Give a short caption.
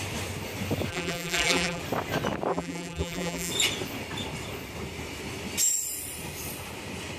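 Freight train container wagons rolling past close by, their wheels clattering over the rail joints with a steady high wheel squeal.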